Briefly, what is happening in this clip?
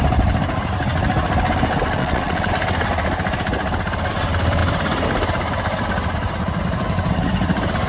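A vehicle engine runs steadily with a low rumble.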